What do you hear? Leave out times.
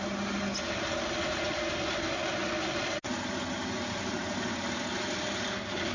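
Electric sectional drain-cleaning machine running in forward, its clutch gripping and spinning a 30 mm flexible cable as it is fed into a blocked pipe: a steady motor and cable running sound.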